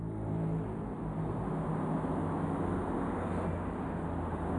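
City street traffic: a steady rumble of motor vehicles, with a low engine hum that is clearest in the first couple of seconds.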